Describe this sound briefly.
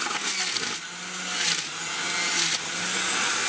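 Electric juicer running as pieces of pumpkin, apple and celeriac are pressed through it: a motor hum that sags in pitch now and then under load, with crunching of the produce and a few knocks.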